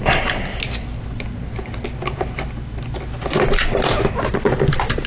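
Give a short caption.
Plastic shrink-wrap crinkling and tearing off a sealed trading-card box.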